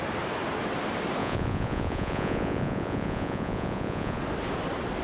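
Ocean surf breaking and churning into white water against rock, a steady rush of waves that grows fuller about one and a half seconds in.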